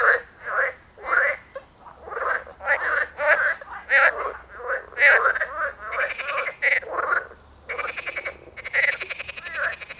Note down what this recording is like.
A great Sunday. It is warm. Aydos Forest road again I’m falling. After a 30 minute walk down the road to the lake I’m having with this great landscape. On Sunday everyone for being here for a picnic or a walk. While touring around the lake, frogs, ducks and geese I hear. I press my dick set the record just audio recording. Enjoyable listening.